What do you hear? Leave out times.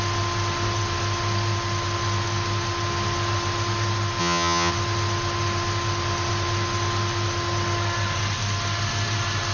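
Turbocharged 302 V8 in a 1987 Ford Ranger idling steadily, with a thin steady whine over the idle.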